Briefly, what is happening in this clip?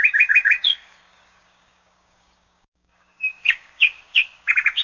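A short recording of bird chirps and quick trills played on a loop.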